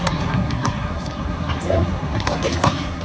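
Outdoor playground sound: scattered sharp knocks and clicks over a steady low rumble, with a brief faint voice about one and a half seconds in.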